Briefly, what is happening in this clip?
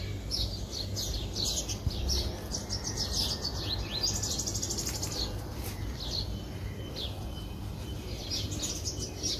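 Small birds chirping: many short, high chirps and calls scattered through.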